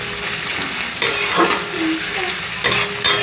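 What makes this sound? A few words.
frying onions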